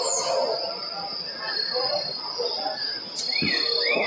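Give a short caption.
A sabiá thrush singing.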